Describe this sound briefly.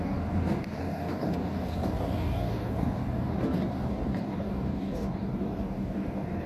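Norfolk Southern four-axle diesel locomotive running light past, its engine drone growing louder as it comes by and easing off as it moves away.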